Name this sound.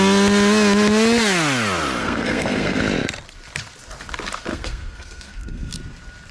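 chainsaw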